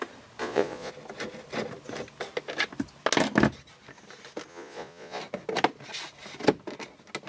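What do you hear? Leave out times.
Plastic A-pillar trim on a Talbot Express van cab being worked loose and pulled off by hand. Irregular clicks, knocks and rubbing of plastic against the pillar.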